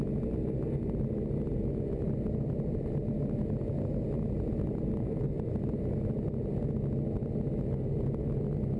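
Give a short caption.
Diamond DA40 light aircraft's piston engine and propeller running steadily, heard from inside the cockpit.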